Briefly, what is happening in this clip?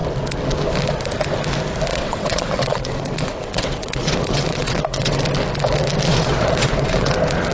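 Riding noise from a Specialized Tarmac road bike on asphalt: a steady rumble of tyres and wind, with irregular clicks and rattles scattered through.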